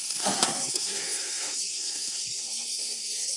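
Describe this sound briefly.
Steady, high-pitched chorus of summer cicadas buzzing without a break, with faint voices and a few light knocks over it.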